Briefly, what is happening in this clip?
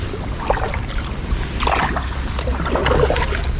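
Water splashing and lapping irregularly around a kayak, over a steady low rumble of wind on the microphone.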